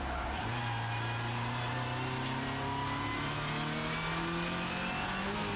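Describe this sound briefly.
Race car engine heard from inside its roll-caged cockpit on track, the revs held high and rising and falling with the driving.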